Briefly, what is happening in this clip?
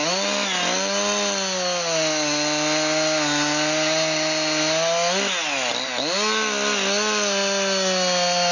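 Two-stroke chainsaw with a long bar running at high revs while it cuts down into a wooden log.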